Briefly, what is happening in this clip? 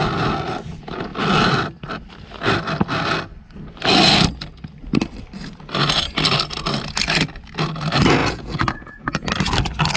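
Irregular scraping and rubbing as a via ferrata climber moves on the rock: hands, clothing and climbing gear brushing against the rock and rungs, in uneven bursts with short pauses between.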